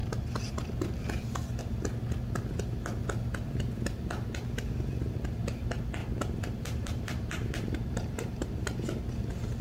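Domestic cat purring low and steady while being stroked, with many faint irregular clicks and scratchy ticks over it.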